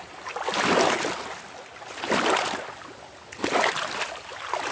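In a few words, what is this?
lapping water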